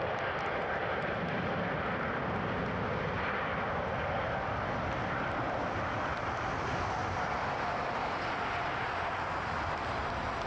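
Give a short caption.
Airbus A380's four Engine Alliance GP7200 turbofans running at taxi power: a loud, steady rush of jet noise with a faint held whine.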